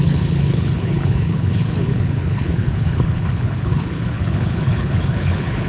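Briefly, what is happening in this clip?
A motor engine running steadily with a low hum.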